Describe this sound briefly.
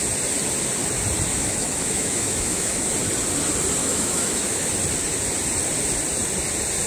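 Fast-flowing rocky river with a strong current, rushing loudly and steadily.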